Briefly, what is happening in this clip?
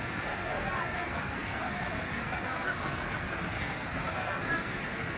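A torrent of muddy floodwater rushing down a waterfall in a steady, unbroken wash of noise, with faint distant human voices calling over it.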